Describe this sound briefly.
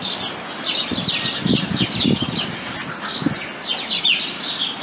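A flock of sparrows chirping: many quick, high, falling chirps overlapping without pause.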